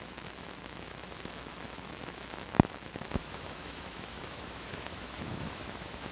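Surface noise from the optical soundtrack of blank 16mm film: a steady hiss with faint crackle, and a sharp pop about two and a half seconds in followed by a smaller one, the marks of dust and scratches on the film.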